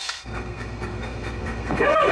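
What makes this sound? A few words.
dog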